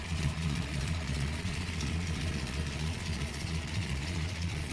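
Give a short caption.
Mopar V8 engine with a four-barrel carburettor idling steadily, heard through its dual exhaust.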